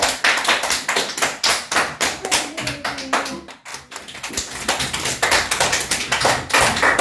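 Children clapping their hands in a fast, steady rhythm, with a brief dip about three and a half seconds in.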